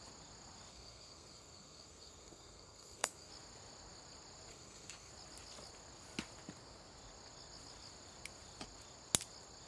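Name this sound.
insects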